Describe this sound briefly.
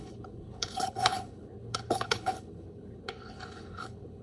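Plastic measuring spoon scooping and scraping baking powder from a tin, with light taps against the can, heard as a few clusters of short rasping scrapes and clicks.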